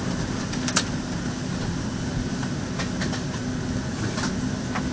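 Steady hum inside an airliner cabin, with scattered clicks and knocks from passengers handling bags and overhead bins; the sharpest comes about a second in.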